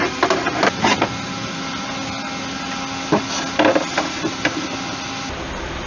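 Sliding barn doors on a cabinet rolled along their metal track, with several sharp knocks as the doors stop against each other and the track ends: four in the first second or so, then another cluster about three and a half seconds in.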